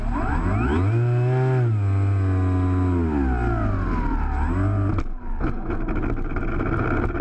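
Electric motor and propeller of a Lanyu FPV Ranger RC plane, heard through its onboard camera, whining up and down in pitch as the throttle is opened and cut. About two-thirds of the way in, the whine drops away and a run of rapid clicks and knocks takes over.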